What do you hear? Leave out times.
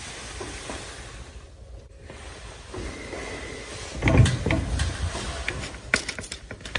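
Trigger spray bottle squirting soapy water onto gas-line fittings for a leak test.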